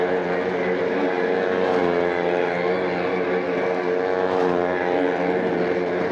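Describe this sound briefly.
Engines of the well-of-death stunt vehicles running loudly and steadily, their pitch drifting slightly up and down with light revving.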